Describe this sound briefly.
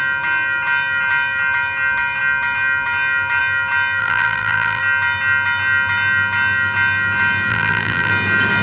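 Railroad grade-crossing warning bells ringing steadily in rapid, even strokes.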